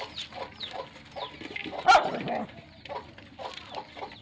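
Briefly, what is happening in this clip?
Chickens clucking while puppies chew and lap rice from a basin in quick, dense clicks.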